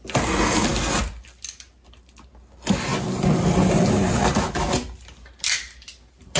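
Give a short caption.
A large cardboard box being cut open and pulled apart.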